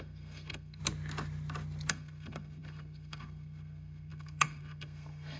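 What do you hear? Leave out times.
Irregular metal clicks and clinks of a socket on an extension bar working an intake hose clamp, some in quick clusters of two or three, over a steady low hum.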